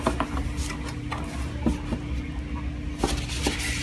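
Hands handling an opened cardboard box and the papers inside it: scattered light clicks, taps and rustles, over a faint steady hum.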